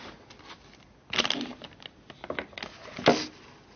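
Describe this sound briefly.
Hand-unpacking rustle: a clear plastic bag crinkling and cardboard packaging being handled.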